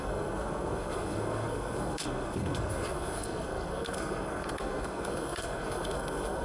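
A small crosshead screwdriver working a tiny screw out of a Hornby model locomotive's tender: a few sharp little clicks and a soft knock about two and a half seconds in, over steady background noise.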